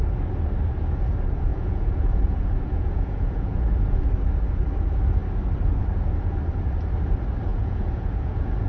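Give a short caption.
Road and engine noise inside a moving car's cabin: a steady low rumble.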